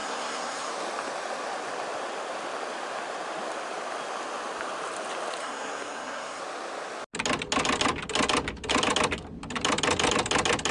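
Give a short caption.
Steady rushing of a mountain stream under falling rain.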